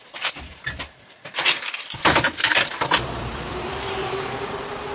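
Sharp clicks and knocks from a basement storage-room door and its lock, loudest about two seconds in. From about three seconds in, a steady street hum.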